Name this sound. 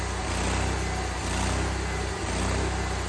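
sawmill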